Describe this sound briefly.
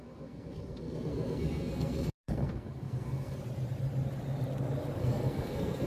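Car engine running steadily.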